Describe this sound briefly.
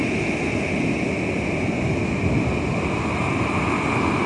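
Rough surf breaking and washing onto the beach, with wind buffeting the microphone. It is a steady rushing rumble.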